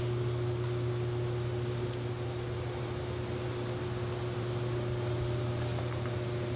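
Steady low machine hum with a hiss over it from an automatic screen-printing press, with a few faint clicks.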